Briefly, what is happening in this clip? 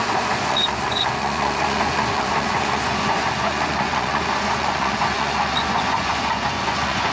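Shantui DH17C2 bulldozer's diesel engine running steadily as the dozer works.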